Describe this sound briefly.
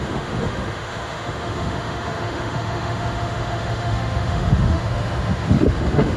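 Cummins diesel engine of a fire pumper truck idling steadily.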